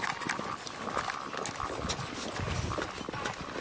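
Footsteps in snow, an uneven run of soft steps with small clicks and knocks, and low thumps on the microphone in the second half.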